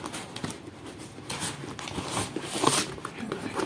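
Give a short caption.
Cardboard mailer packaging being handled: scattered rustling and scraping as a boxed product is slid out of it, with a few short knocks.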